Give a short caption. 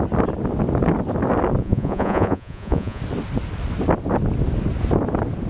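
Wind buffeting the microphone in uneven gusts over small waves washing onto a shallow sandy beach.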